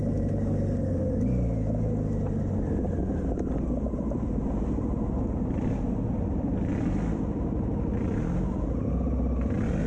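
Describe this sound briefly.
An adventure motorcycle's engine, heard close up from on board, revving up and down repeatedly while riding a muddy trail.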